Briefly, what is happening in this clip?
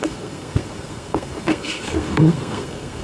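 Small-room hiss broken by a few sharp clicks and knocks.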